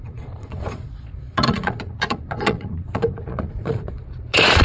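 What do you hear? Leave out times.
Light knocks and clicks of tools being fitted on a nut.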